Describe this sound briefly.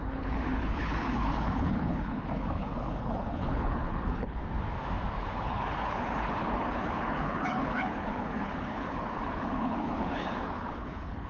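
Road traffic passing on a multi-lane road: cars and a van driving by close at hand, a steady rush of tyre and engine noise that swells and fades as each vehicle passes.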